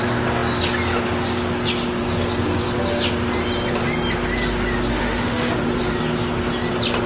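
Ducklings peeping: several short, high calls that fall in pitch, a second or two apart, over a steady low hum.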